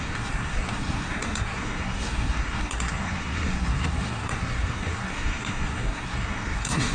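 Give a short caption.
Scattered clicks of a computer mouse and keyboard over a steady low hum.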